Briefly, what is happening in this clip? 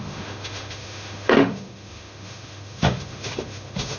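Wooden rolling pin rolling out yeast dough on a floured surface: irregular sharp wooden knocks as the pin is set down and pushed, with soft rubbing and hand pats between.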